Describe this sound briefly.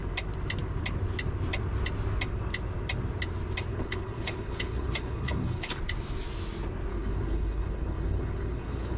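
Heavy truck's engine and road noise rumbling steadily inside the cab.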